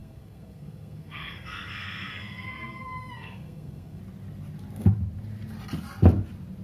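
A rooster crowing once, a long held call that drops in pitch at the end. A few seconds later come two sharp knocks about a second apart, the loudest sounds here, as the plastic drone is handled on the wooden desk.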